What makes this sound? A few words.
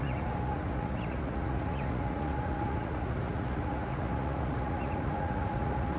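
mechanical drone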